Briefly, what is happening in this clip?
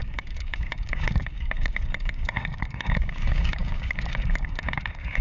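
Downhill mountain bike ridden fast over rough dirt and rock: a continuous dense rattle and clatter of the bike over the bumps, with tyre noise and wind buffeting a chest-mounted camera.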